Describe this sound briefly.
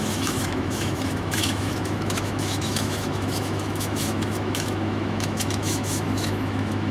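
A stiff paper cutout being handled and folded by hand. The paper rustles and creases in scattered sharp crinkles and ticks over a steady low hum.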